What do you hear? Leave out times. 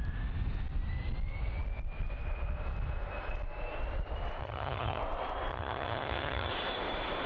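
Three-engined Dassault Falcon business jet's engines spooling up for takeoff.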